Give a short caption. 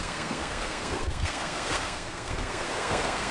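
Lake water washing against a rocky shore, with wind rumbling on the microphone.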